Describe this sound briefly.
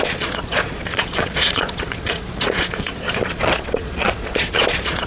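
A man eating soggy cornflakes with milk from a bowl with a spoon: wet chewing and slurping, with many small clicks.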